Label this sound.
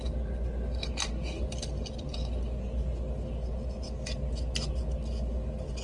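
scissors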